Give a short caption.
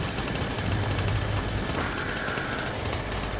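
Steady rush of air and low rumbling buffeting on the camera microphone during a paraglider flight.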